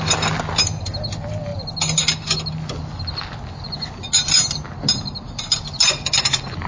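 A 3/8-inch drive ratchet with a 15 mm socket clicking in four short bursts of quick strokes, a couple of seconds apart, as the brake caliper bolts are loosened.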